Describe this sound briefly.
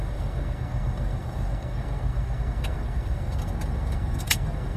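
Semi-truck's diesel engine running with low, steady cab rumble while the truck rolls slowly.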